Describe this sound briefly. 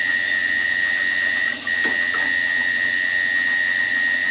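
Crickets trilling without a break: a steady shrill sound at two high pitches.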